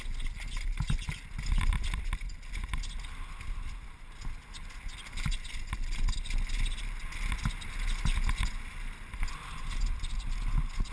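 Action-camera audio of a Specialized Demo downhill mountain bike, ridden without chain or rear derailleur, descending a rough dirt trail at speed: continuous wind buffeting on the microphone with rattles and knocks from the bike and tyres over bumps and stones.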